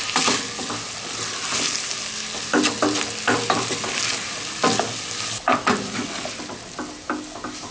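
Wooden spatula stirring cooked pearl barley in a stainless steel pot, with about ten irregular knocks and scrapes of the spatula against the pot. A faint sizzle comes from the pot on the lit burner.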